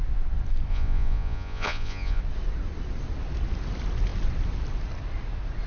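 Two sharp strikes about two seconds apart: a wooden fence post being hammered into the ground. A steady low rumble runs underneath.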